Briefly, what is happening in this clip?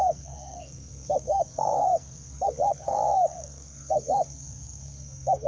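Spotted dove cooing in repeated short phrases of a few low coos.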